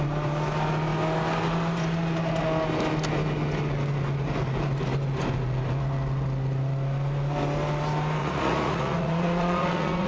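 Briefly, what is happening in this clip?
Inside the cabin of a Honda Integra Type R (DC5), its 2.0-litre four-cylinder K20A engine running at moderate revs, the engine note slowly rising and falling several times as the car is driven at an easy pace around a racing circuit.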